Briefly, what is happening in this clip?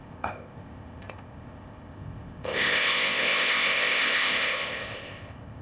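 A few sharp clicks as the lid of a small electric blender is handled and fitted.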